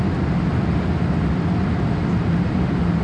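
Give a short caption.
Steady cabin noise inside a Boeing 787-8 in flight: a low, even rumble of airflow and its Rolls-Royce Trent 1000 turbofans, heard from a window seat beside the engine, with a faint steady hum under it.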